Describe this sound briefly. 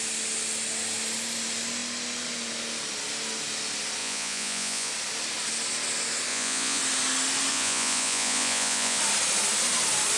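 International 1586 pulling tractor's turbocharged diesel engine running at full power under load while dragging the weight sled, with a high, steady turbo whistle over the engine.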